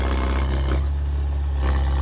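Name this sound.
diesel engine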